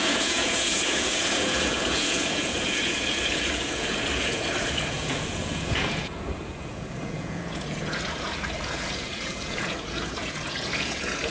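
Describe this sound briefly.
Water poured from a bowl into a large aluminium cooking pot and splashing onto the fried dal and masala: the measured cooking water going in for the rice.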